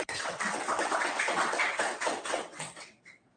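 Audience applauding, the clapping fading out a little after two and a half seconds in.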